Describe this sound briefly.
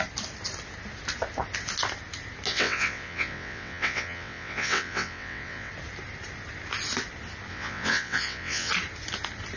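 Irregular sharp clicks and taps of a rugged plastic phone case being handled and pressed onto a Samsung Galaxy Z Flip 6 folding phone, with light crinkling in between.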